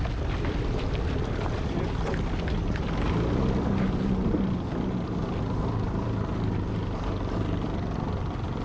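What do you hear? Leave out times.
A small boat's motor running steadily.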